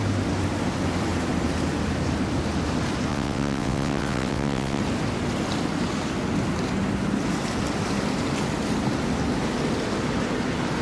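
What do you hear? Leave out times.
Skater 50 catamaran powerboat running at speed.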